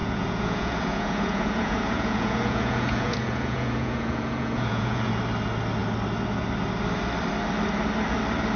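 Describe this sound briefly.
Heavy diesel earthmoving machinery running steadily.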